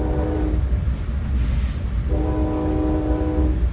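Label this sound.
train horn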